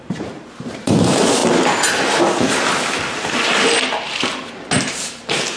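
A large paper sheet being handled and spread out, with a loud crackling rustle starting about a second in and lasting several seconds, then two thumps near the end.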